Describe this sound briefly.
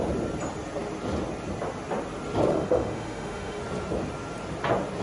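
Trapezoidal roofing-sheet roll forming machine running, its roller stations pressing ribs into a coated steel sheet.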